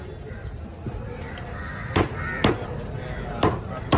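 A heavy knife chopping through trevally flesh and bone into a wooden cutting block. There are five sharp chops: one at the start, a pair a little past two seconds in, and another pair near the end.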